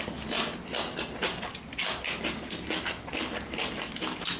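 A raw jalapeño pepper being bitten and chewed close to the microphone: irregular crisp crunches, several a second.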